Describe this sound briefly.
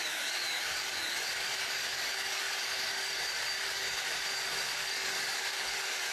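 Electric drill with a mixing paddle stirring pigmented epoxy resin.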